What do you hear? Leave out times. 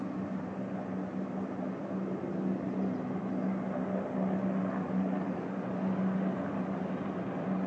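A formation of many helicopters flying over, their rotors and engines blending into one steady drone with a low hum.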